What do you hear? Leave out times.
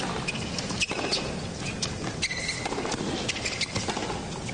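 Tennis rally on a hard court: sharp ball strikes off the racquets and a few short shoe squeaks on the court surface, over a steady background hiss.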